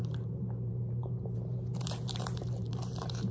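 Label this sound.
candy wrapper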